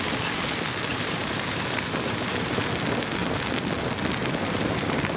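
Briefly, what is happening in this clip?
Steady rain falling, an even continuous hiss.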